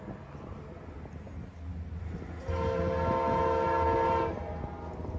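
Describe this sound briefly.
Approaching train's locomotive air horn sounding for a grade crossing.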